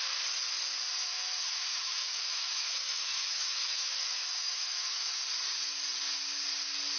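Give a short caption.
Handheld angle grinder running and working against the steel rim of a 55-gallon drum: a loud, steady abrasive noise over a wavering motor hum.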